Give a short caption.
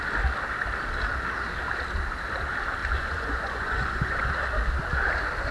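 Several people wading through thigh-deep muddy creek water, a steady sloshing and swishing of water around their legs.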